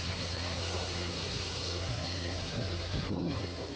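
Steady low drone of a riverboat's engine, with faint voices over it and a brief louder bump a little past three seconds in.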